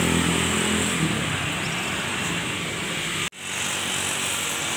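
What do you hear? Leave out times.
A nearby motor vehicle engine, most like a motorcycle, running steadily at idle.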